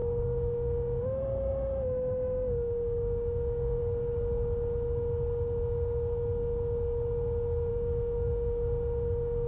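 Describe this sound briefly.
Electric ducted fan of an FMS Futura 80 mm RC jet running under power: a steady whine with overtones, over a low rumble.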